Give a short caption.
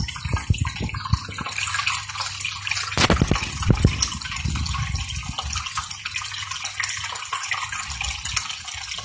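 Aquarium water bubbling and trickling, a faint steady fizz of fine drips.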